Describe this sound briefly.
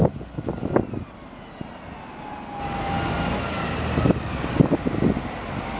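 Diesel single-deck buses driving round a roundabout and passing close by, their engines running with a whine that rises and falls.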